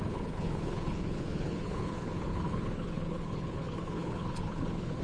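A 200 hp outboard motor idling steadily, a low, even engine drone.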